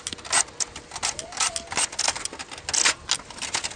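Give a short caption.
A cordless drill/driver whirring in short runs as it backs screws out of a gas stove-oven's sheet-metal casing. Metal clanks and rattles come from the panels being worked loose and pulled off.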